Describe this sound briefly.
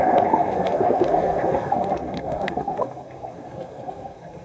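Scuba regulator exhaust bubbles underwater.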